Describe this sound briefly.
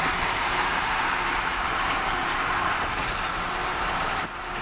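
Steady road, wind and engine noise inside a vehicle's cabin at highway speed.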